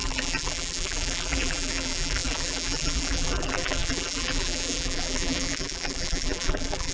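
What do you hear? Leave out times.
Mountain bike riding fast down a dirt singletrack: wind rumbling on the action camera's microphone over the tyres rolling on dirt, with the bike rattling and clicking over bumps.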